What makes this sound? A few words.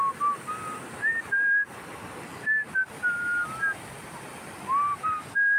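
whistling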